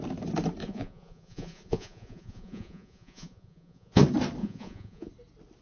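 Cardboard hobby boxes being handled and restacked on a table, with scattered light knocks and one loud thump about four seconds in as a box is set down.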